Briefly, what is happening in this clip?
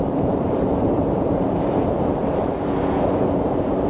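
Wind rushing loudly over the onboard camera of a Bixler 3 RC plane in flight, with the electric motor and propeller humming at one steady pitch underneath.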